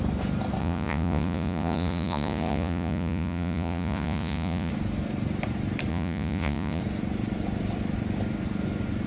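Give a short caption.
Sharp plastic clicks and crackles as a young macaque bites and twists at the cap of a plastic water bottle, a few times over a steady low hum.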